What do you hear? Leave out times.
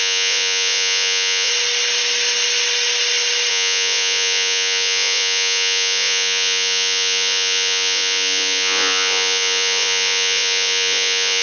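Metal lathe running steadily while a twist drill bores a small deep hole in 316 stainless steel.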